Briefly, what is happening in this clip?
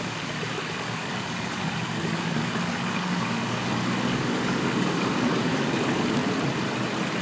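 Garden pond waterfall.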